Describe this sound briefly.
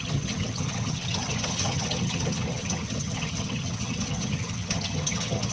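Tap running into a bathtub while water is scooped with a plastic dipper and poured over hair to rinse it, splashing into the tub again and again.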